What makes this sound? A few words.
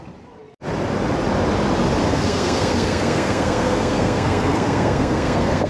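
traffic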